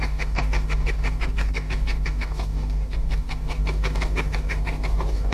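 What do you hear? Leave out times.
A barbed felting needle being jabbed rapidly and repeatedly through wool into a foam pad, a fast, even run of soft ticks.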